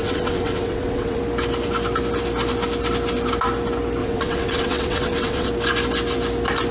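Scrub brush scrubbing the plastic parts of a pet water fountain in short, repeated scratchy strokes, with one sharp click a little past the middle.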